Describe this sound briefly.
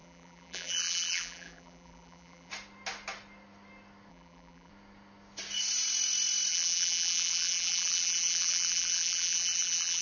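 1500 W handheld fiber laser welder welding 1.5 mm stainless steel: three short hissing tack bursts and a couple of brief clicks.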